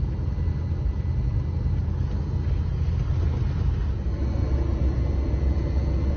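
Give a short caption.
Engine and road noise of a GMC motorhome under way, heard from inside the cab: a steady low drone.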